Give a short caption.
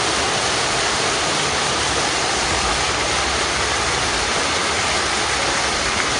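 Bigăr waterfall: water falling in many thin streams over a moss-covered rock ledge and splashing into the pool below, a steady rushing splash.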